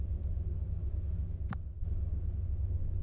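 Steady low hum and faint hiss of open microphones on a video call, with a single sharp click about one and a half seconds in.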